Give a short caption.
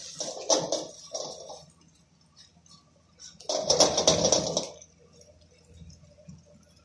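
Spatula scraping and pushing a cake of noodles frying in oil in a wok, in two bouts.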